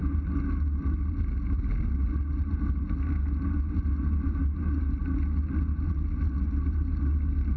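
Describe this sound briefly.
Wind rushing over a moving camera's microphone on a fast road-bike descent: a loud, unbroken rumble with a steady hum above it.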